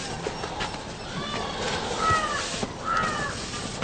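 Outdoor ambience with a bird giving short calls that rise and fall, in three bursts over a couple of seconds, and a soft knock about halfway through.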